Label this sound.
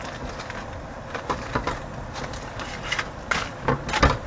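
aluminium foil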